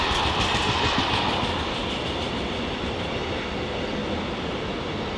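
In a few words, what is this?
freight train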